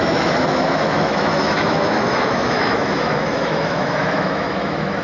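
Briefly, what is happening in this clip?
Bombardier Dash 8 Q400 turboprop airliner passing low overhead on approach with its gear down.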